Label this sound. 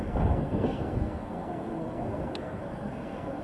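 steam locomotive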